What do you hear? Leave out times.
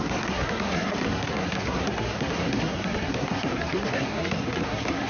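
Many assembly members thumping their desks and clapping.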